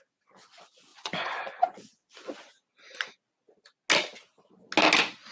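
Handling noise from a Framework laptop as its expansion card modules are worked out of their slots: a rustle about half a second in, small clicks, then two sharp knocks, the second near the end the loudest.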